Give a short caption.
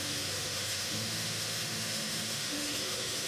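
Tap water running steadily into a sink.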